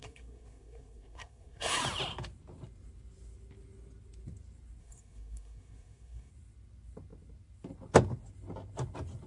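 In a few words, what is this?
cordless drill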